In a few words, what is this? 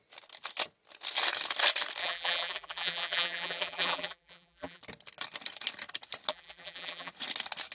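foil wrapper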